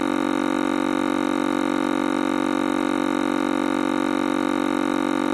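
A steady, unchanging drone of several held tones at once, strongest in a low-middle pitch, with no beat and no change in pitch or loudness.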